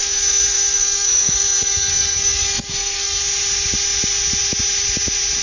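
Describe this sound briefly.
Milwaukee cordless drill running at steady high speed, its bit boring into the rubber tread of a car tire.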